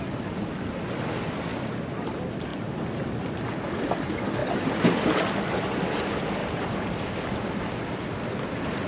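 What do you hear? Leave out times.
Sea washing against the boulders of a rock jetty, with wind on the microphone.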